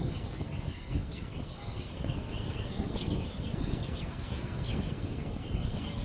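Many birds calling at once, a continuous chatter of short high chirping calls, over wind rumbling on the microphone.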